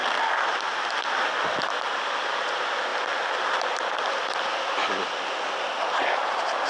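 Steady hiss of rain falling on the woods, with scattered sharp ticks and rustles as the camera is handled.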